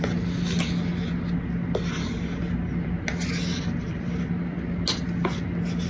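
White powder pouring and sliding from a clear plastic tub onto a heaped cup: soft hissing rustles in short spells, with several light plastic clicks and taps, the sharpest about five seconds in. A faint steady hum sits underneath.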